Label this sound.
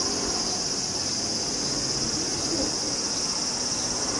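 insects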